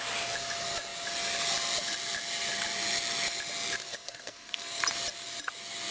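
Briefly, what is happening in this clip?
Rubbing and rustling noise against the camera microphone as a papillon dog plays right up against it, rising and falling in loudness, over a thin steady whine.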